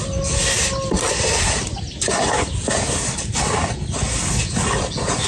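A wooden spatula stirring dry semolina in a large metal pan: the grains rustle and scrape in strokes, with a few sharp knocks of the spatula against the pan.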